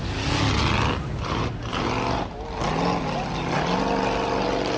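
A child's voice making vehicle engine noises: a hum that glides up and down in pitch, breaking off briefly a few times.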